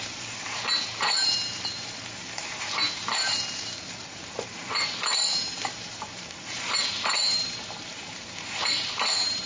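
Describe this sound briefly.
Takoyaki Kōjō Tonton automatic takoyaki maker at work.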